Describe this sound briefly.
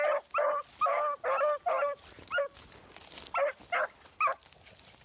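Beagle puppies baying on a rabbit's scent trail: quick runs of high, repeated yelping cries, broken by short pauses before they pick up again.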